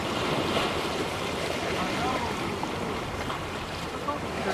Ventė Cape, Lithuania, on a pier
On a pier of Ventė Cape. Waves and passengers...
Klaipėdos apskritis, Lietuva